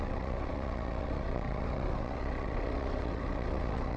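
Motorcycle engine running steadily as the bike is ridden slowly, at about 20 km/h, along a rough dirt trail, heard from the rider's seat.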